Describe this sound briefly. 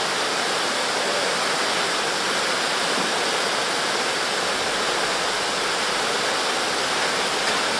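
Muddy floodwater rushing steadily.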